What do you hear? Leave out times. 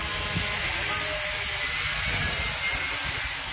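Kubota DC-70G combine harvester running, a steady hissing machine noise with a low rumble underneath.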